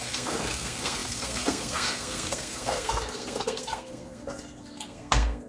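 Kitchen mixer tap running into the sink while food is rinsed under it by hand. The water stops about three and a half seconds in, and a single knock follows a little later.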